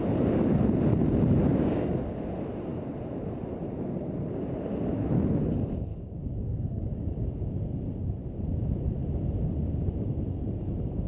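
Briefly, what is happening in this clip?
Wind rushing over the camera's microphone as the paraglider flies.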